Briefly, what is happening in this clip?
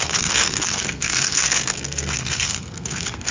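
Crinkly plastic soap wrappers being crumpled and torn off bars of soap, in bouts with short pauses, with a few sharp clicks between them.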